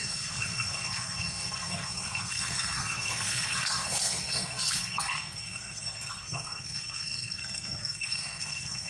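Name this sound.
ambience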